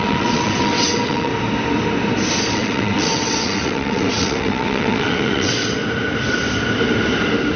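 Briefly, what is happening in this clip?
New York City subway train running into the station and along the platform, with a steady rumble and many short clicks from the wheels. A long, high wheel squeal sinks slowly in pitch as the train slows.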